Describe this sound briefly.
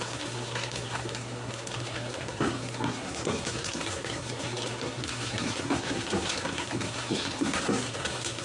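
Chamnamul-and-shrimp pancake batter frying in hot oil in a pan.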